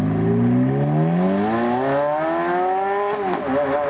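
Ferrari F430's V8 accelerating away, its pitch rising steadily for about three seconds. The pitch dips briefly about three and a half seconds in, then holds steady as the car pulls off.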